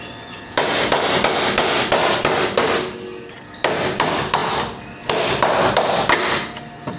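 Hammer blows on the crumpled steel front crash bar of a BMW E36, knocking the bent metal back into shape. There are three runs of quick strikes, about three a second, each blow leaving the metal ringing.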